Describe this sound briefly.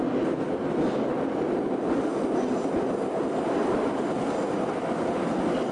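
Moscow Metro 81-717.5/714.5 subway train running at speed, heard from inside the car: loud, steady rolling noise with a steady tone running under it.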